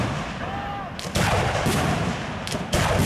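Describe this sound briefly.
Aerial firework shells bursting in a display: a string of loud booms, several coming close together, each trailing off in a long rumbling echo.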